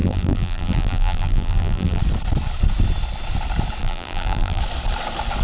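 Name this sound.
RC airplane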